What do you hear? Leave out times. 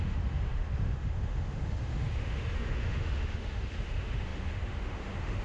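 Wind buffeting the microphone of a camera on a moving bicycle: a steady, heavy low rumble over the rough noise of the ride.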